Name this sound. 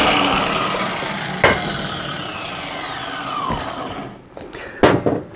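angle grinder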